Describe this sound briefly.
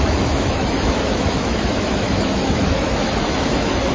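Steady, even rushing noise of running power-plant machinery, with a faint low hum underneath.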